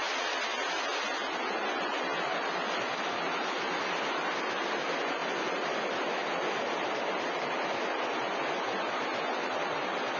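Wastewater rushing steadily along an active underground sewer channel.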